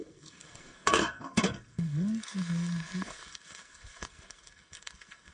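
Food sizzling on top of a small hot-tent wood stove, with small crackles. About half a second in come two loud, sharp noisy bursts, followed by a brief wordless voice sound.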